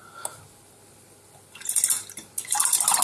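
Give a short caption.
Paintbrush being rinsed in a water pot.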